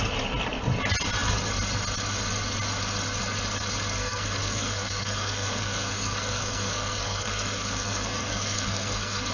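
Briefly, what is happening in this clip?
Indesit front-loading washing machine mid-wash with a load of towels.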